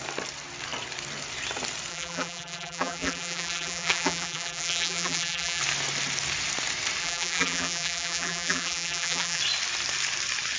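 Oil sizzling in a wok around frying ginger, garlic, onion, chili and lemongrass as raw blue swimmer crabs are laid in, a steady frying hiss. Scattered clicks and knocks come from the crab shells against the pan.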